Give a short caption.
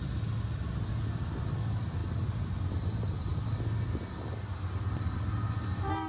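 Approaching diesel freight locomotives led by a Kansas City Southern unit, a steady low rumble that grows as the train nears.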